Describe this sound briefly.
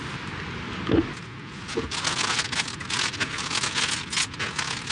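Thin metal rods and plates of a folding stainless camp fire stand clinking and rattling as they are handled and fitted together, many short clicks in quick runs.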